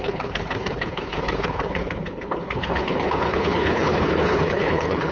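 1977 GMC dump truck engine running with a steady, rapid, even beat; about two and a half seconds in it picks up and runs louder.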